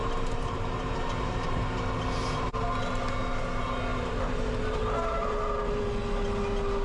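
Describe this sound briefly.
Tractor's diesel engine running steadily at road speed, heard inside the cab, a constant droning hum over tyre and road rumble.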